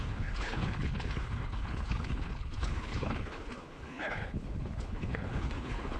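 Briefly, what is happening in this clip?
Wind buffeting the microphone of a camera on a fast mountain-bike descent, with tyres rolling over dirt and rock and the bike knocking and rattling over bumps.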